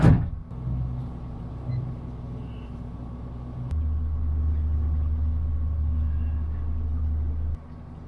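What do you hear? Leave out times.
Small boat's engine running with a low, steady rumble.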